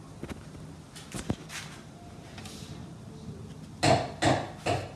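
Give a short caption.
Light handling of plates and dishes on a wooden dining table: a few scattered clicks and knocks over a low steady hum.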